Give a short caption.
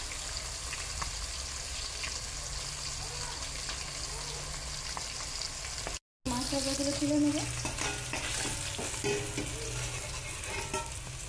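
Pieces of fish sizzling as they fry in hot oil in a metal kadai, with a metal spatula scraping and clicking against the pan as the pieces are turned and lifted out.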